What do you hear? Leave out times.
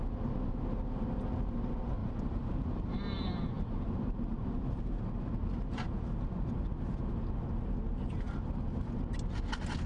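Steady road and engine noise of a car driving at highway speed, heard from inside the cabin.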